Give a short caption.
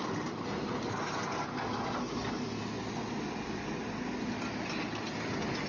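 Steady rattling clatter of a mobile vibrating rock screen working through quarry stone, over the running diesel engine of a Caterpillar 320 excavator.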